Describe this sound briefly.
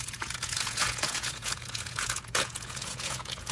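Clear plastic cellophane gift bag crinkling and rustling as it is handled and opened and a paper box is slid out.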